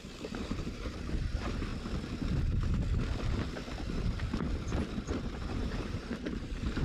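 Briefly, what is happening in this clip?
Mountain bike descending a fast natural dirt trail: steady tyre noise with the chain and frame rattling and frequent sharp knocks over rough ground.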